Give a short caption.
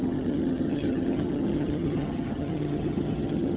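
Several sport motorcycles idling together in a steady, layered engine drone.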